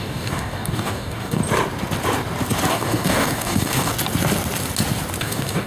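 Hoofbeats of a ridden horse on a sand arena surface: a run of soft, irregular thuds with a few sharper knocks.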